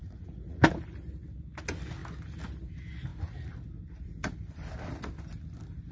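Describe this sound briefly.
Oil palm fruit bunches speared with a spiked pole and tossed into the steel bed of a dump truck.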